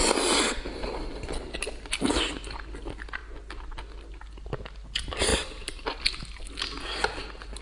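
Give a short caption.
Close-miked chewing and slurping of soft, saucy long green beans.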